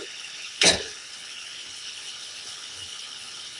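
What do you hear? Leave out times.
Flat metal spatula scraping and clanking against a wok while stirring diced carrots. It comes in three spells of knocks with a short metallic ring.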